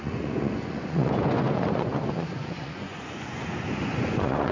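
Road and wind noise heard from inside a moving vehicle on a highway: a steady rumble with wind on the microphone, growing louder about a second in and swelling again near the end.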